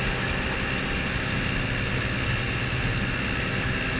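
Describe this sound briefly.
Antique outboard motor running steadily at cruising speed, heard from aboard a small open aluminum boat, with the rush of water and wind.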